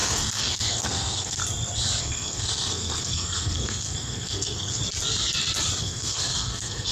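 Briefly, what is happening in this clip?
Leaves and twigs rustling and crackling in irregular bursts as black-and-white colobus monkeys feed in the tree, over a steady high hiss.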